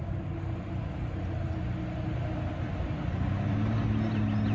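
A motor running with a steady low hum, growing louder about three seconds in.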